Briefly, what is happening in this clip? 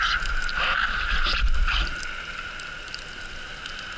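Underwater ambience heard through a camera's waterproof housing during a freedive.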